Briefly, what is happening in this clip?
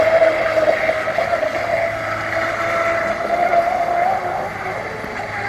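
Electric motor of a 3D-printed RC racing catamaran running at speed.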